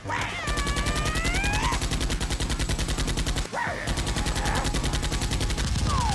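Rapid automatic gunfire in two long bursts, with a brief break about three and a half seconds in.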